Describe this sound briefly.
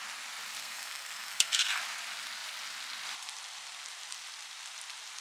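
Stir-fried sundae and vegetables sizzling steadily on a camping griddle as a metal spoon stirs them.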